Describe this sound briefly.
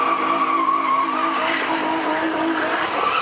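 Nissan 350Z's V6 revving hard, its pitch climbing and dropping again and again as the rear tyres squeal through a continuous drift. The tyre squeal wavers but hardly breaks.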